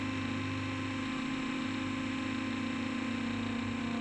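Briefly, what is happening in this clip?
Radio-controlled model aircraft's engine heard close up from a camera mounted on the model, running steadily through the takeoff and flight.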